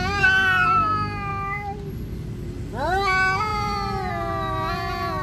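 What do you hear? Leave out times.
Cats in a territorial standoff, yowling: long, wavering caterwauls that slowly rise and fall in pitch.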